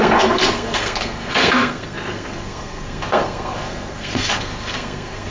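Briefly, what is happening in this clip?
Willow rods scraping and creaking in several short bursts as they are pulled and woven through a wicker lobster pot.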